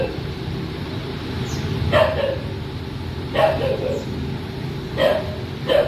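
A dog barking off and on, four short barks about a second or more apart, over a steady low background rumble.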